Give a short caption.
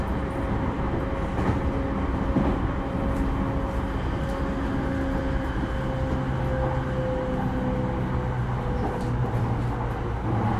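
Running noise inside a JR East E231-0 series commuter train: rumble of wheels on rail under a traction-motor whine that holds steady.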